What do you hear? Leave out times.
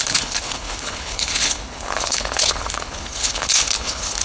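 Birch bark being peeled and torn off a birch trunk by hand: irregular dry crackling and tearing sounds.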